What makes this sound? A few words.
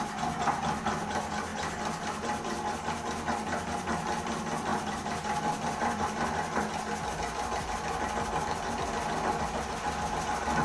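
steam engine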